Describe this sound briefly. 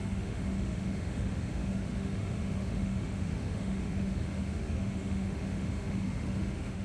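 Steady cabin noise of a Boeing 777-200ER during pushback: an even rush of air with a constant low hum.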